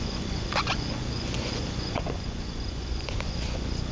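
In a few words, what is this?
velcro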